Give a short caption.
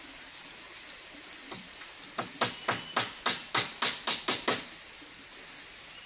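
Hammering on a bamboo frame.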